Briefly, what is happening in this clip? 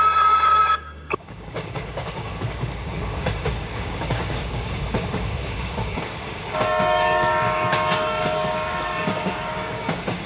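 A train running on rails, with a steady rumble and clatter and two long horn blasts.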